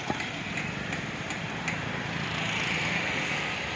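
Steady street traffic noise: motor engines running, a little louder in the second half, with one short click early on.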